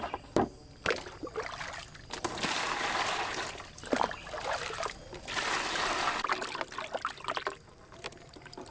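Water scooped with a plastic dipper and poured into a basin twice, each pour lasting a second or two, with small knocks and splashes between. Near the end, hands slosh the water while washing fish in the basin.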